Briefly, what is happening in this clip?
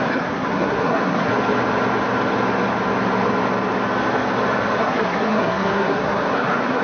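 TOS SU125 heavy engine lathe running at a slow speed, its gear drive giving a steady mechanical hum with several steady whining tones as the power compound feeds.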